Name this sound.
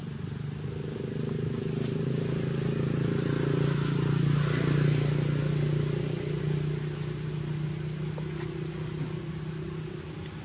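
motor vehicle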